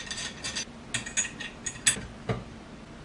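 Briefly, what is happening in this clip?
Metal parts of a 3D printer frame clinking and clicking as the aluminium extrusion top bar is fitted onto its uprights.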